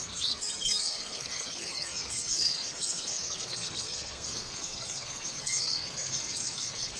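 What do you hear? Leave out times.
A flock of white-eyes (pleci, Zosterops) chirping together: many thin, high, quick calls overlapping one another without a break.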